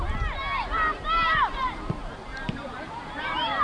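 Distant, high-pitched shouts and calls from youth soccer players and sideline spectators, several voices overlapping, loudest about one and a half seconds in and again near the end.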